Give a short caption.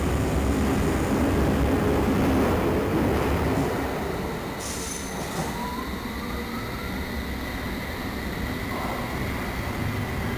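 London Underground sub-surface train pulling out past the platform at close range, its wheels and running gear rumbling heavily. Traction-motor whines rise in pitch as it accelerates away.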